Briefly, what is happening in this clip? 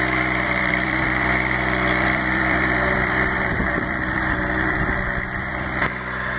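Compact tractor engine running steadily under load while pulling a cultivator through soil.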